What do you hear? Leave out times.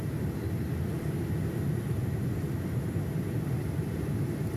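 Steady low rumble of jet engine and airflow noise heard inside an airliner cabin from a window seat over the wing, during the descent on final approach.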